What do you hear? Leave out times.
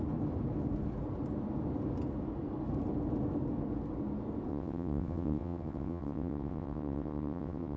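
Steady road and engine noise of a car cruising on asphalt, heard from inside the cabin: an even low rumble with a constant hum.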